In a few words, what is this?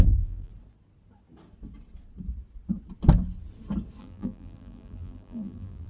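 knocks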